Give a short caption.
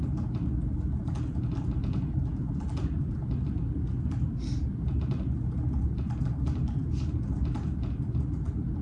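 Scattered, irregular clicks of typing on a laptop keyboard over a steady low room hum.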